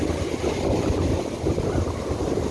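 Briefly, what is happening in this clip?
Gusty gale-force wind buffeting the microphone in an uneven rumble, over the wash of surf breaking on a sandy beach.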